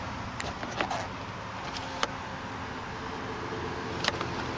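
Light plastic clicks and knocks from a 2005 VW Passat's interior trim being handled: a few single clicks in the first couple of seconds, then a quick cluster of clicks about four seconds in as the sun visor's vanity mirror cover is worked open.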